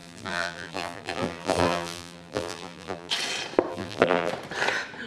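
Footsteps, knocks and rustling of a person moving back to a table and sitting down while handling a small milk carton: a run of irregular short noises and thuds.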